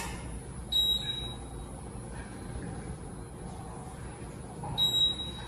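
Otis elevator car's floor-passing beep sounding twice, about four seconds apart, one short high beep as the car passes each floor on the way down. A brief click comes just before the first beep.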